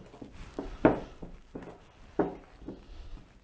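Wooden spoon stirring a thick, stiff almond cake batter in a glass mixing bowl, scraping and knocking against the glass in repeated strokes about every half second, the strongest about a second in.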